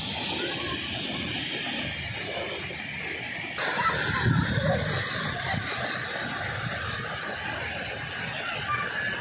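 Outdoor ambience: a steady hiss with wind buffeting the microphone, swelling about four seconds in, and faint distant voices.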